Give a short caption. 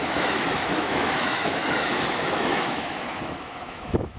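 JR Tokai electric commuter train passing through a level crossing at speed.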